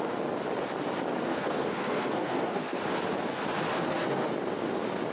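Steady rushing wind on the microphone mixed with the wash of waves, with no distinct tones or single events.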